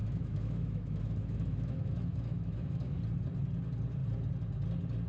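Twin-turbo 540 cubic-inch big-block V8 of a 1955 Chevrolet Bel Air idling with a steady, loud, low rumble as the car creeps along at walking pace.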